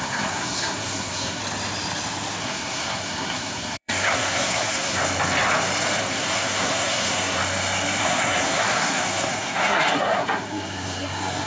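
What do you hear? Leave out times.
Steady diesel engine of a demolition excavator running, mixed with a broad rush of passing road traffic that swells several times.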